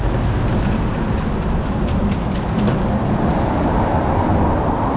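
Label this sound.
train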